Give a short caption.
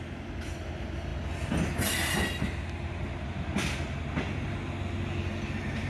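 Passenger coaches rolling slowly past close by, the wheels clicking over rail joints.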